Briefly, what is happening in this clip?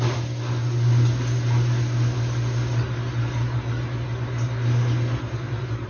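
TCL TWF75-P60 front-load inverter washing machine running.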